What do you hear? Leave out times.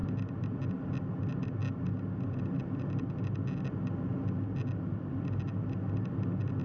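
Steady cabin drone of a jet airliner in cruise flight: an even, low-pitched roar with a fainter hiss above it, unchanging throughout.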